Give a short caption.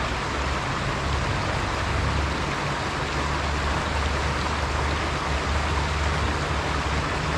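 Creek water rushing steadily over and around a jam of fallen logs, with a low rumble underneath.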